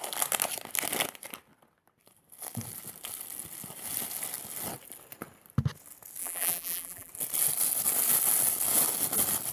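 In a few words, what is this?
plastic packaging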